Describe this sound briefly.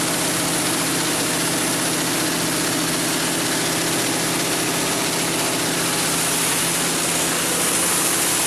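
Cummins GTA19-G2 natural gas engine of a 350 kW generator set running steadily at its rated 1800 RPM (60 Hz), a constant engine drone that holds the same pitch and level throughout.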